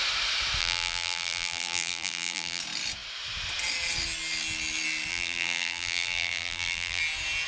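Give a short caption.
Angle grinder grinding the steel trailer tongue clean to prepare it for welding.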